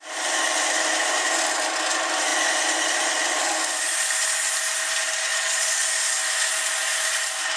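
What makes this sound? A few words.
lathe sanding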